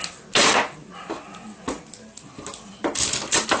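Plastic action figures being handled and knocked against a toy wrestling ring: one loud, sharp knock about half a second in, then a few light clicks and taps, and a quick clatter of handling near the end.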